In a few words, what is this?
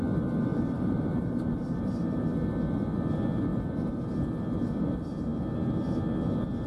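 jet engine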